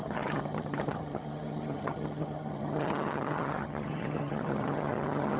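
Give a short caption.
Motorboat engine running steadily underway, with rushes of wind on the microphone and water along the hull.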